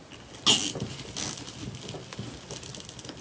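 Plastic deco mesh rustling and crinkling in a few short bursts as hands fluff and arrange the wreath's mesh loops, the loudest about half a second in.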